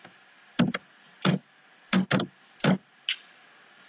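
A short word typed slowly on a computer keyboard: about six separate knocking keystrokes, then a lighter click near the end.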